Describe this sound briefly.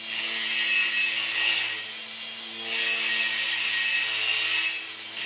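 Die grinder whining at high speed with a rasping grind as its burr enlarges the aluminium intake port of a Honda PCX 150 cylinder head.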